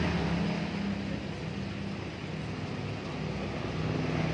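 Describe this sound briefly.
Road vehicle engines passing by.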